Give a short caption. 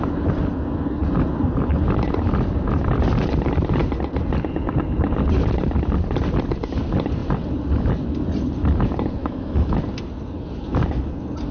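Road and engine noise heard from inside a truck's cab while driving on a concrete highway: a steady low rumble with frequent short knocks and rattles.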